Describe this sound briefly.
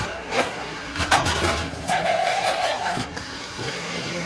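Car assembly-line noise: scattered clicks and knocks of parts and hand tools over a steady hum.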